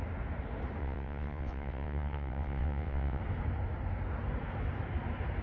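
Steady low outdoor rumble, a constant noise heaviest in the bass, with no single event standing out.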